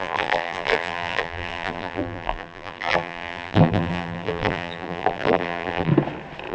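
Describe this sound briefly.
Handling noise of a camera being held and fitted close to the microphone: irregular clicks, taps and knocks over rustling.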